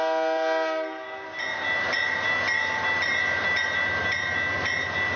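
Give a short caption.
Canadian Pacific freight train's lead GE ES44AC diesel locomotive and trailing units passing at low speed, engines rumbling louder as they draw near.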